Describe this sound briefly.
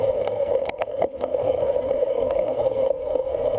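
Cyclocross bike being ridden: steady rolling and wind rumble with occasional short knocks from bumps in the ground.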